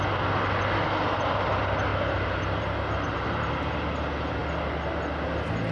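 Jet airliner engine noise: a steady, even rush with a low hum beneath it, easing off slightly over the few seconds.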